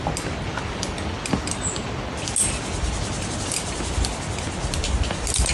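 Near quiet, with sparse faint clicks and one sharper click about two and a half seconds in; a cluster of clicks and a low rumble come in near the end.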